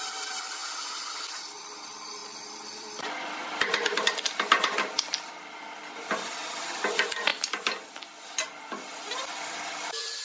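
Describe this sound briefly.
A band saw runs and cuts slowly through a thick wooden block, a steady whine and hiss of blade and wood.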